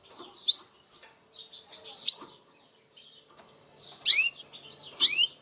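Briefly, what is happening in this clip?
Female canary's mating call.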